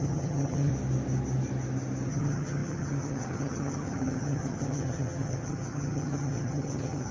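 Insects buzzing steadily at a high pitch over a louder, steady low drone, with one sharp click near the end.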